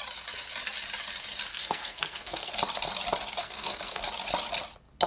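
Wire whisk beating egg yolks with sugar in a mixing bowl: a fast, steady scraping and clicking of the wires against the bowl, stopping about four and a half seconds in.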